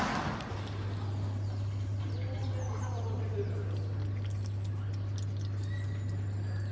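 A young talapoin monkey eating soft persimmon, with faint wet chewing clicks and a few faint high squeaky chirps, over a steady low electrical hum that starts about half a second in, after a short rush of noise.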